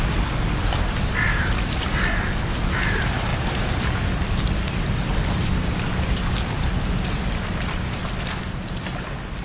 Punto Franco Vecchio, Molo, Trieste, Italy - sound in a concrete refuge
in a small concrete refuge at the waterfront, probably used to protect workers from strong waves
(SD702, DPA4060)